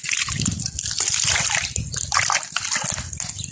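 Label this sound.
water splashing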